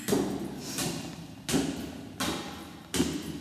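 Footsteps climbing a flight of stairs: about five thuds, roughly one every three-quarters of a second.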